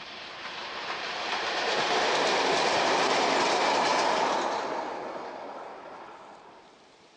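Diesel locomotive passing by on the line: its sound swells up over the first two seconds, is loudest for a couple of seconds, then fades away over the last few seconds as it recedes.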